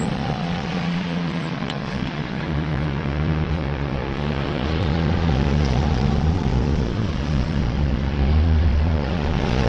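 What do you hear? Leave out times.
Road traffic: car engines and tyre noise with wind on the microphone, heard from a bicycle moving along a line of queued cars.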